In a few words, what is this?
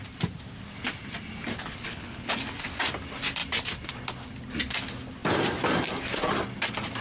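door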